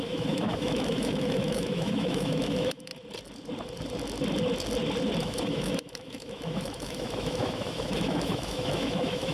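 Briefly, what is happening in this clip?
Bicycle ridden at speed on asphalt: a continuous whir of tyres and drivetrain with rattling, its level dipping briefly several times.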